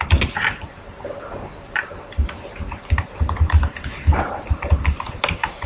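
Computer keyboard being typed on: an irregular run of key clicks, a few strokes, a pause of about a second, then a longer quick run of keystrokes.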